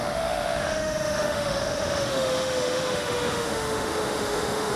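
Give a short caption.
A hexacopter's six Multistar Elite 2204 2300KV brushless motors spinning Gemfan 5030 three-blade props, making a steady whine of several close tones over a rushing hiss.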